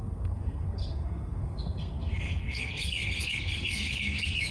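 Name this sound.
bird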